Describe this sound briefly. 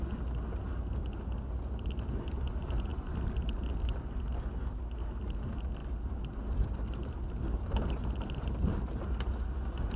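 Car on the move, heard from the dashcam: a steady low road and engine rumble with occasional light clicks and rattles.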